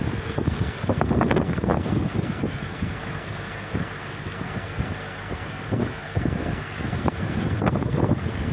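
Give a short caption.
Strong gusty wind buffeting the microphone.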